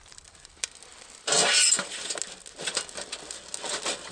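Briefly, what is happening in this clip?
Dry grass tinder and thin twigs rustling and snapping as they are handled and fed into a small fire in a steel box stove.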